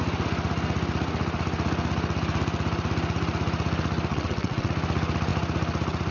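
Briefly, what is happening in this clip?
1970 Sears SS14 garden tractor's engine running steadily at an even speed.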